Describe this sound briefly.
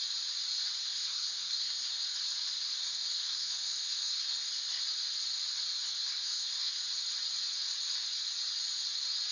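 Steady white-noise hiss, even and unbroken, strongest in the upper-middle range with little bass: a continuous sleep sound for lulling a baby.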